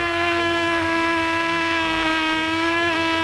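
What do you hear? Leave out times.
Honda supersport race bike's engine at high revs, heard from on board over wind rush.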